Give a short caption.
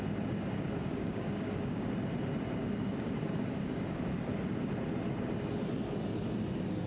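Steady engine and propeller noise of a Pilatus PC-6 Porter ski-plane in flight, heard from inside the cabin. It includes a constant low hum and a faint high whine.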